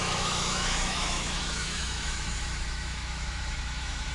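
An engine idling steadily: a low drone under a broad hiss.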